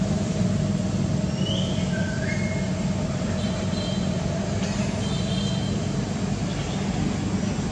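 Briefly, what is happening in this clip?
A steady low motor drone, like an engine running nearby, with short high rising chirps now and then.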